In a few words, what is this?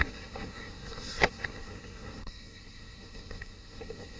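fish splashing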